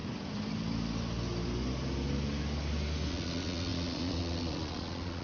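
A car driving past: its engine hum and tyre noise swell from about half a second in, are loudest around three and a half seconds in, and fade near the end.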